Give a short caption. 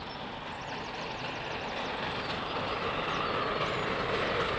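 Steam-hauled express passing.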